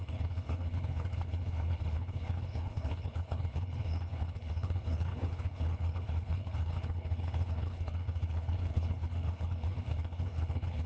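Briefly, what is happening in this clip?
A dragster's V8 idling.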